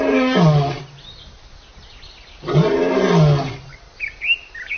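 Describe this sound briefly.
Male white lion roaring.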